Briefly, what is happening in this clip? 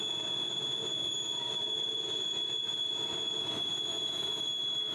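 A long string of coal hopper cars rolling past on a tight curve. The wheel flanges squeal in several steady high pitches that come and go, over the continuous rumble and clatter of the wheels.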